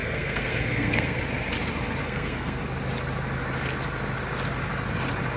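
A steady low motor hum, with a few faint short ticks scattered through it.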